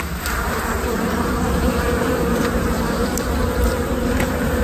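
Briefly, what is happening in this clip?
Honeybees buzzing steadily over an open hive during a frame inspection: the even hum of a strong colony.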